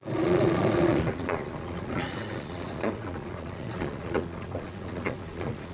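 Front-loading washing machine running a wash: a steady motor hum as the drum turns, with the clothes and water sloshing and knocking against the drum in short knocks about once a second.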